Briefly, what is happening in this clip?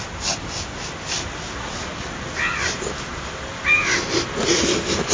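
Hand-held Y-peeler scraping long strips of skin off a bottle gourd, a run of soft, irregular rasps.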